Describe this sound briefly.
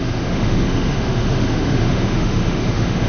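Cordless drill running in about five short bursts, each whining up in pitch as it spins up, with a few sharp metal knocks before and after.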